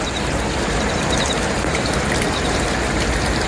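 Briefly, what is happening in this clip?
Steady rushing of flowing stream water.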